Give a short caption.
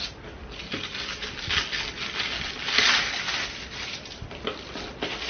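Packaging being unwrapped and handled.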